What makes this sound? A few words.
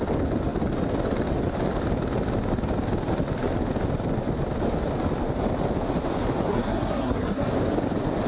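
motorcycle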